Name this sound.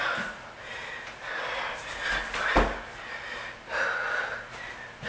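breathing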